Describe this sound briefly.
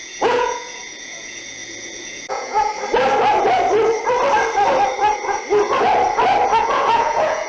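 Dogs barking.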